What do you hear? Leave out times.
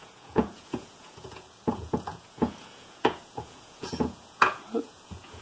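Irregular light clicks and knocks of aluminium air-compressor parts handled by hand, as the finned cylinder is worked sideways over the piston seal and turned onto the piston.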